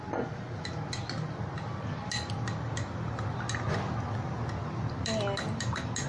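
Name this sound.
spoon and glass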